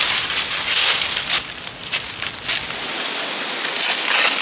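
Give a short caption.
Dry leaves rustling as they are swept aside by hand, and a prospecting scoop digging creek gravel into a plastic gold pan, with many sharp clicks and crunches of stones over a steady background hiss.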